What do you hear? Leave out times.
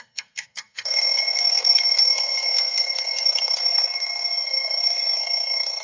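A clock ticking evenly and fast.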